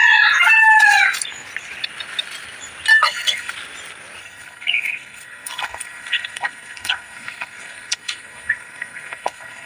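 A rooster crows once, about a second and a half long. After it come faint scattered bird chirps and a few light clicks over a faint steady hiss.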